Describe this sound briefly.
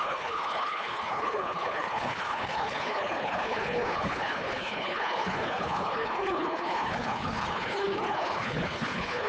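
Basketball dribbled on a hardwood gym floor.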